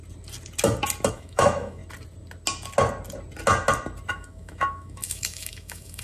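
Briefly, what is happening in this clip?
Dishes and cutlery clinking and knocking as they are handled and set down, a series of separate clinks, some ringing briefly.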